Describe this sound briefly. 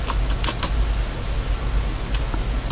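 Computer keyboard typing: a quick run of keystrokes.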